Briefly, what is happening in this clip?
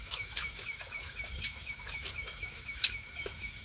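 Insects chirping, with a steady, fast-pulsing trill and higher insect buzzing throughout.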